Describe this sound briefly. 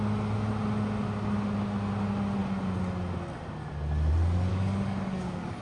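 A Caterpillar D6R XL bulldozer's diesel engine running as it pushes earth with its blade. The engine's pitch dips and recovers several times.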